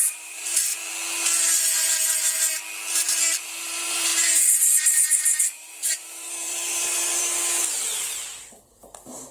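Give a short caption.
Dremel rotary tool running at a steady high-pitched whine while grinding the heads off the mounting lugs that hold the tail lights, grilles and exhaust tips in a diecast model car body.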